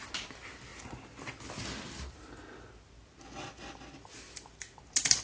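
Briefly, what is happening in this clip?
Shrink-wrapped cardboard box being handled: faint rustling and crinkling of the plastic film.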